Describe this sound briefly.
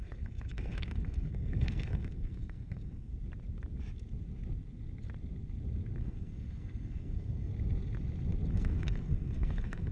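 Wind rumbling on the microphone and tyres rolling over a dirt singletrack as a Giant Full-E+ electric mountain bike descends, with frequent sharp clicks and rattles from the bike over bumps.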